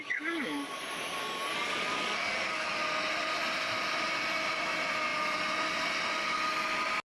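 Hutt C6 window-cleaning robot running on the glass: the steady whine of its suction fan, which holds it to the pane. The sound cuts out completely for a moment near the end.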